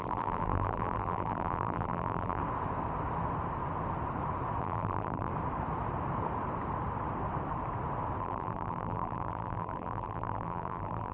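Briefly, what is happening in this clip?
Steady rushing noise of a large waterfall, white water pouring over a rock ledge close by.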